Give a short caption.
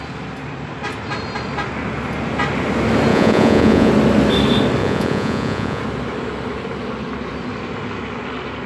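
Road traffic in the background with a vehicle horn.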